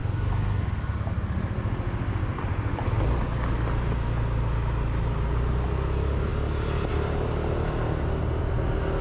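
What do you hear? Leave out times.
Ride on a motor scooter through town traffic: a steady low engine hum under continuous road and traffic noise.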